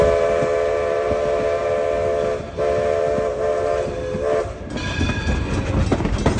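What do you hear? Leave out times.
Steam locomotive running with a steady rumble and clickety-clack of wheels on rail joints.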